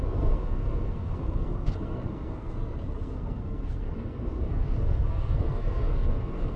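Wind rushing over the microphone of a moving bicycle, a steady low rumble, with two short clicks about two and four seconds in.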